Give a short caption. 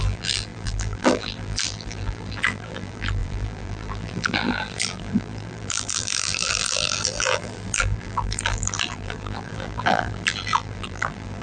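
Close-up mukbang eating sounds: biting, crunching and chewing freshly fried chili spring rolls (dynamite lumpia) with rice. Sharp crisp crunches come and go.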